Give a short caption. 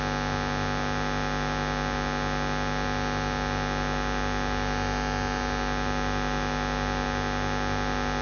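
Steady electrical mains hum and buzz on the audio line, unchanging in level and pitch, with nothing else rising above it.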